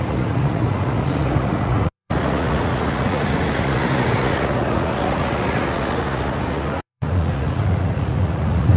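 City street traffic noise, a steady wash of cars and other road vehicles, with a low engine hum from a nearby vehicle growing louder near the end. The sound drops out to silence twice, briefly, about two and seven seconds in.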